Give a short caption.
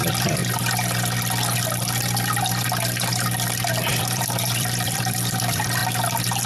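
Aquarium filter running: water trickling and splashing steadily over a steady low hum.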